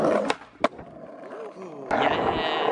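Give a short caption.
Skateboard rolling on street asphalt.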